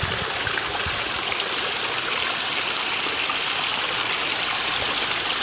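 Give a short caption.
Small rock waterfall spilling into a koi pond.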